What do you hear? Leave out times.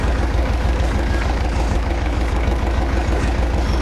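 Tractor engine running steadily.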